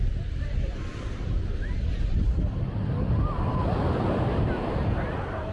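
Small ocean waves breaking and washing up the sand, with a swell of wash in the second half, wind on the microphone and distant voices of people on the beach.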